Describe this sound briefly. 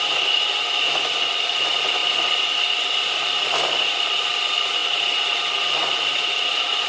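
Homemade mini metal lathe running under its 24 V motor, with a steady high whine, as the cutting tool turns down aluminium stock with some chatter.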